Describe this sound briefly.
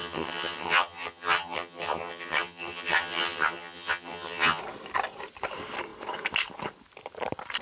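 Close-miked chewing: a man working a mouthful of food with his lips closed, making a quick, uneven run of short wet smacks and clicks.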